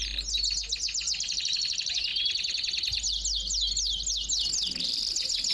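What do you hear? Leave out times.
Domestic canary (canário belga) singing continuously: fast trills and rolls of high, rapidly repeated notes, one phrase running straight into the next.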